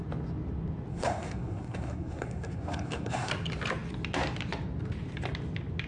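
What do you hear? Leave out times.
Plastic sauce-mix pouch of roux cubes crinkling and crackling as hands squeeze and press it on a wooden cutting board, with irregular sharp crackles and a few louder snaps.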